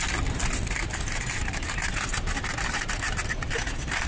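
Aluminium foil crinkling in a dense crackle of small clicks as it is pressed and crimped over the mouth of a paper cup.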